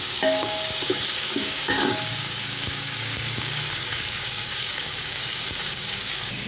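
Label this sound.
frying food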